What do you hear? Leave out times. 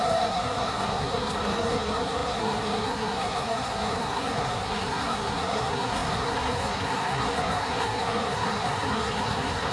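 Welding positioner's variable-speed table drive running, the turntable rotating under power: a steady mechanical whine over a broad running noise.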